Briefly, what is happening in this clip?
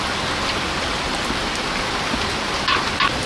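Small wood fire crackling under a clay pan.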